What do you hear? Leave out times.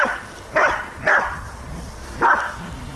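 Dog barking in play.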